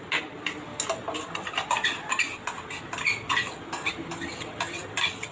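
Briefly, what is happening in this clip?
A spoon scraping and knocking inside a stainless-steel mixer-grinder jar and against a steel bowl: irregular metallic clinks and scrapes as thick ground coconut chutney is scraped out.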